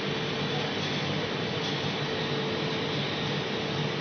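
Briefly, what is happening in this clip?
Steady hum and hiss of room ventilation machinery, with a constant low tone underneath.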